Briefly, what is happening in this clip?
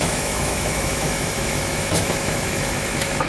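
Steam iron pressing a fabric fold on an ironing board: a steady hum underneath, with scattered light clicks and knocks as the iron is moved and set down.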